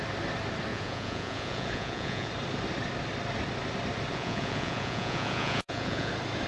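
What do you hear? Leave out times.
Honda CB500X's parallel-twin engine running steadily under way, with constant wind and road noise.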